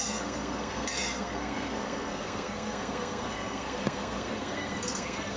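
Hand-held gas soldering torch burning with a steady hiss, with short sharper hisses near the start, about a second in and about five seconds in, and a single light click about four seconds in.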